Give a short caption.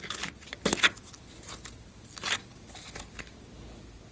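Slime being scooped by hand out of a thin clear plastic tub.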